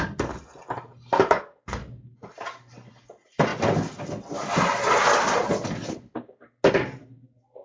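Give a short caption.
Cardboard trading-card hobby boxes being handled on a counter: irregular taps, knocks and thuds as they are set down, turned and opened.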